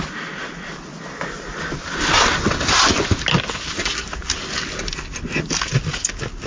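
Pliers clicking and scraping on a fiber drop connector while it is twisted and pulled in its terminal port, with rustling of gloves and cables; one sharp click a little after three seconds in. The connector is seized in the port and won't come off.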